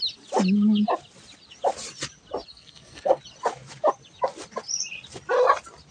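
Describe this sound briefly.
Chickens clucking in short calls, one after another at uneven intervals.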